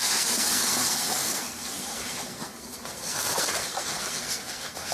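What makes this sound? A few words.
paper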